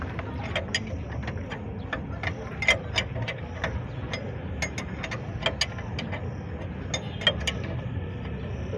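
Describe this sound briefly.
Spanner working the steel nut of a leaf-spring U-bolt.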